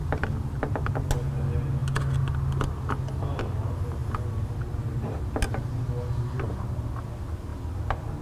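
Scattered small metallic clicks and taps of a screwdriver working the T20 Torx screws on a Duramax fuel filter head's hand primer, with the metal assembly being handled, over a steady low hum.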